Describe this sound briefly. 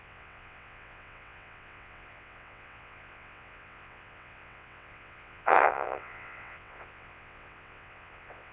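Apollo lunar-surface radio downlink carrying an open channel: a steady hiss with faint hum and a thin high tone.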